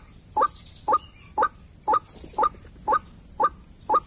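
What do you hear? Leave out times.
White-breasted waterhen call played in a loop as a trapping lure, most likely from a small speaker.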